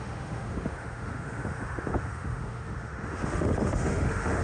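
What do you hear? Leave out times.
Outboard motor of a small cruiser passing close by, a steady low engine hum as it moves away.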